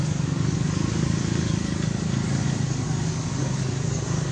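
Steady low rumble of an engine running, holding an even level without revving.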